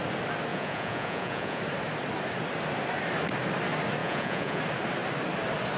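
Steady ballpark crowd noise with one sharp pop about three and a half seconds in, a pitch smacking into the catcher's mitt.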